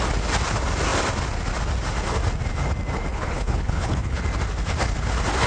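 Small sea waves washing onto a sandy beach in repeated surges, over a steady low rumble of wind on the microphone.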